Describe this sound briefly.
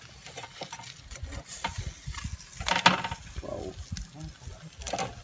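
Metal tongs clacking and scraping against a wire grill grate as whole milkfish are turned over hot charcoal.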